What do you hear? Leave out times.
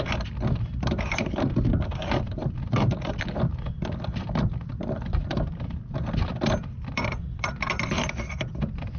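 Irregular metallic clicks, clinks and knocks of hand tools and metal parts being handled at a car's door-hinge bolts, over a steady low rumble.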